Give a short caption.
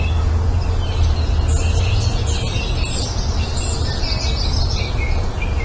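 Small birds chirping and twittering in quick series, over a low steady rumble.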